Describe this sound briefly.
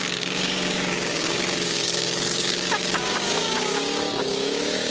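Lifted Jeep's engine revving hard as it churns through a mud pit on spinning mud tires, under a heavy noise of churning tires and mud.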